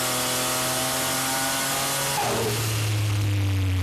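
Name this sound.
car engine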